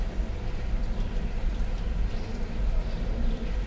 from/behind window, Mladinska, Maribor, Slovenia - crows, pigeons, melting snow
crows, pigeons, melting snow